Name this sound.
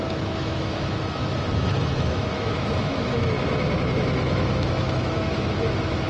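bus engine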